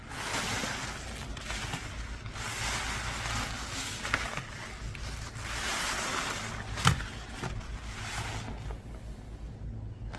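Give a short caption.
Cleaning products being worked into a paste in a container.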